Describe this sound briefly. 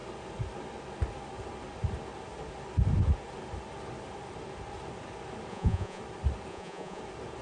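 Irregular dull low thuds and rumbles as a composite baseball bat is rolled by hand back and forth between the rollers of a bat-rolling press, over a steady background hum.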